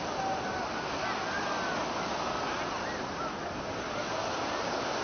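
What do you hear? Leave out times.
Water falling over an artificial rock waterfall: a steady rushing splash.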